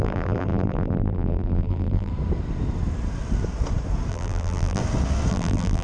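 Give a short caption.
Motorcycle riding through city traffic, with wind buffeting the microphone throughout.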